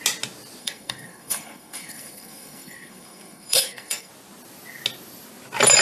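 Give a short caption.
Steel gears and shafts of a lathe apron gearbox clinking and clicking as they are handled and fitted together by hand.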